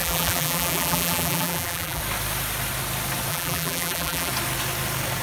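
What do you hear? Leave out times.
Pressure washer running steadily: a rotary surface cleaner's water jets hissing on brick paving over a steady low motor hum.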